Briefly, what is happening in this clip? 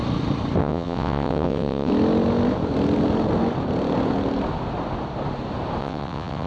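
Onboard sound of a vehicle engine running as it drives a gravel track, its revs rising and falling several times, over a steady rumble of tyres on loose gravel.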